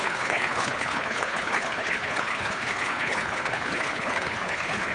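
Large football stadium crowd applauding at full time: dense, steady clapping from many hands.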